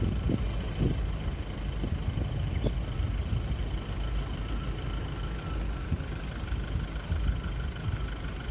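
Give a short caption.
A motor vehicle engine idling: a steady low rumble.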